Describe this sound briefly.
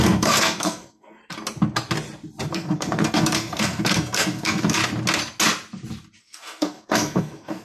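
Toy Miele washing machine on its rinse: its small motor hums while the drum turns the wet socks with a fast clicking rattle.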